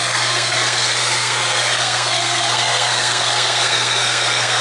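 Handheld 'lightsaber' firework wand burning, spraying sparks with a steady hiss, over a steady low hum.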